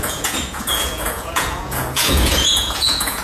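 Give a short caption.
Table tennis rally.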